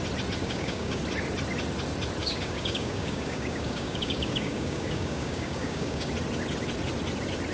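Small birds chirping in short quick runs over a steady low rumble.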